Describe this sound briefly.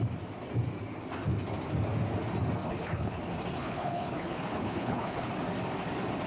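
Big Thunder Mountain Railroad mine-train roller coaster running on its track.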